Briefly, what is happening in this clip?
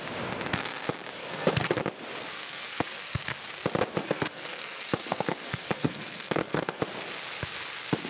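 Fireworks display: aerial shells bursting in a rapid, continuous run of sharp bangs and crackling pops.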